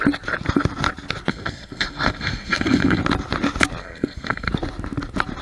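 Loud handling noise of a camera being taken out of its case close to the microphone: a quick string of clicks, knocks and rustles, with the sharpest snap a little past three and a half seconds in.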